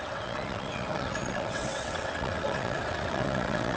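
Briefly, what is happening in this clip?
Volvo eight-wheel heavy recovery truck driving slowly past, its diesel engine running steadily.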